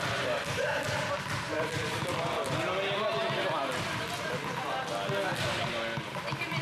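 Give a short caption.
Many voices chattering at once in a large, echoing sports hall, with balls bouncing and thudding on the hard floor at irregular moments.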